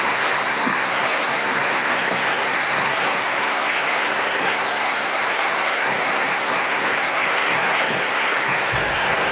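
Audience applauding steadily, a dense, unbroken clapping.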